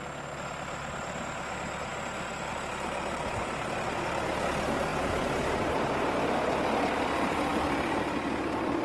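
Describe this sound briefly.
Valtra XM tractor's diesel engine running as the tractor drives around and turns.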